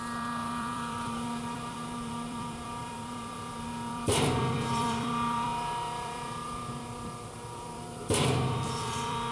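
Winmill REAL PITCH pitching machine's wheels spinning with a steady hum, and two sharp pops about four seconds apart as it fires 80 mph curveballs through the wheels.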